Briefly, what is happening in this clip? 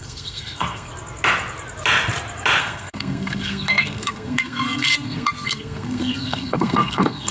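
A metal spoon stirring raw salmon salad in a stainless steel mixing bowl: wet scraping with several sharp clinks against the bowl.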